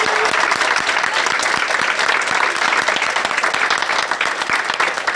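Small audience applauding: many hands clapping, thinning out and growing quieter near the end.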